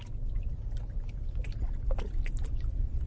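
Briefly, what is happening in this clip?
Sea waves breaking close by: a steady low surf rumble with many sharp splashes and sloshes, swelling and easing in loudness.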